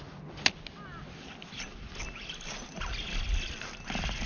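Handling noise from a spinning rod and reel on a kayak: a sharp click a little over half a second in, then rustling and low rumbling as the rod is lifted and the line taken in hand.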